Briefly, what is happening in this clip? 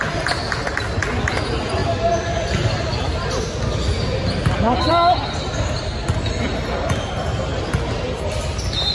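Basketball bounced on a hardwood gym floor.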